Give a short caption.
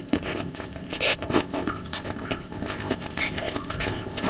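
Close-miked eating sounds: a man chewing a mouthful of chicken rice bowl, with irregular wet clicks and crunches.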